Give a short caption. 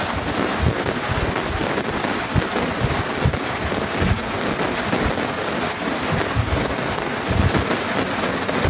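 Heavy rain falling on a tarp stretched over a tent: a loud, dense, steady hiss with many short, low thumps of drops striking the sheet close by.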